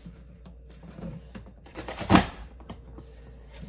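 Manual vegetable chopper dicing an onion: the lid is pushed down once, forcing the onion through the dicing grid with one loud chop a little past halfway, among a few light plastic clicks and knocks.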